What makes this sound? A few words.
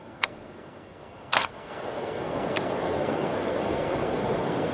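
wind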